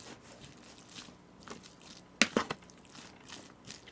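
A spoon stirring bibimbap in a plastic takeout container: soft squishing of rice, with scattered clicks and scrapes of the spoon against the container, the loudest pair about two and a half seconds in.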